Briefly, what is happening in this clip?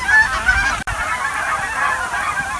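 A large flock of geese calling continuously, many overlapping short honks forming a steady chorus. A low rumble runs underneath.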